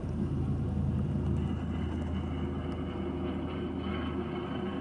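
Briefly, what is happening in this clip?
Airbus EC135 air-ambulance helicopter flying low on its landing approach.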